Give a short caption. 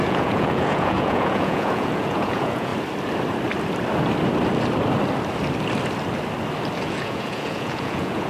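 Strong gusty wind rushing over the microphone, with choppy sea water beneath it.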